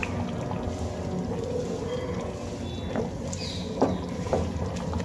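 Thick chana dal boiling in a pan, a steady low bubbling, while a wooden spatula stirs it, giving a few short knocks and scrapes against the pan.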